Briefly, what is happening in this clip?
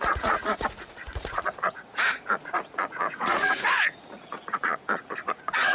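A rapid run of short, squawky, quack-like calls, with a few sliding in pitch.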